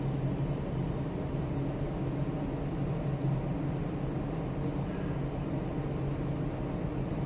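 Steady low drone of heavy machinery, a constant hum with no change in pitch or level.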